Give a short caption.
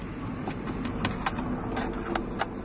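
Hand work on an automatic transmission: small metal clicks and clinks of loose bolts being handled.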